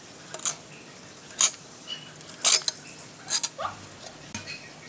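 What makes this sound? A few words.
trowel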